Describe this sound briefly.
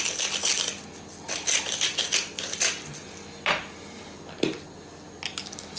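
Hand spice mill being twisted to season meat.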